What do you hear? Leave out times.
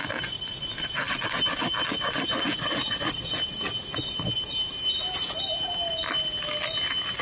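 Dry papery sheaths of a bamboo shoot crackling and rustling under the hands as they are handled and torn away.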